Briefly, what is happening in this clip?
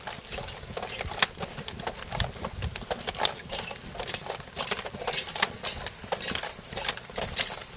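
Footsteps of a group walking on a dirt path, with gear rattling and clinking on their backpacks.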